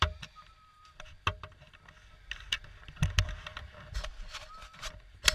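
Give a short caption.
Irregular knocks, clicks and rattles with a rumbling buffet on the microphone, like a camera being jostled while it is carried along.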